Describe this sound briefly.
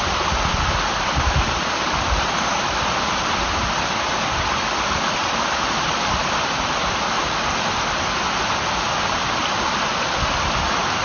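Steady rush of a mountain stream flowing over rocks.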